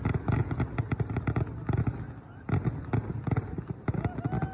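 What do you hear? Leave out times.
Fireworks going off.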